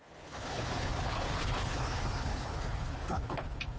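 An SUV's engine and tyres running, a steady noise that fades in over the first second, with a few sharp clicks near the end.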